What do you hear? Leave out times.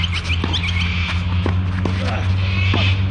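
Birds calling on and off.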